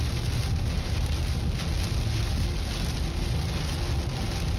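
Cabin noise of a vehicle driving on a rain-soaked highway: a steady low road and engine drone under a constant hiss of rain and tyre spray.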